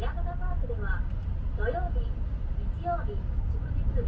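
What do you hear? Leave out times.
Running noise of a Keihan limited express heard from inside the car: a steady low rumble of wheels on rail.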